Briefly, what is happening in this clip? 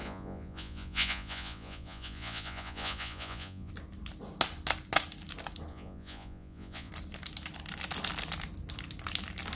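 Plastic candy wrappers crinkling and crackling as hands move and handle wrapped sweets.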